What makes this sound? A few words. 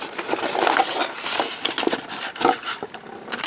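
styrofoam packaging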